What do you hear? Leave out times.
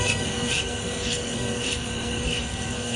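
CNC slant lathe spindle running at about 2,000 rpm with a steady whine.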